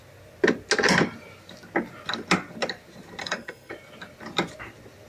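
Irregular clicks and knocks of a screwdriver and plastic and metal parts at the underside of a Mabe Aqua Saver washer's transmission as it is reassembled, with a quick cluster about half a second in.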